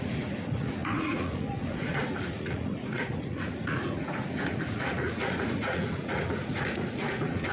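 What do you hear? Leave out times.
Dressmaking shears cutting through white fabric.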